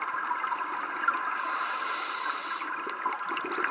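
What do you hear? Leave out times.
Scuba diver breathing underwater through a regulator.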